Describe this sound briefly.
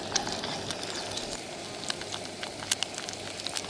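Beaten eggs sizzling and frying in oil in a pan over a portable gas stove, a steady sizzle with scattered sharp pops and crackles. A low steady hum runs underneath.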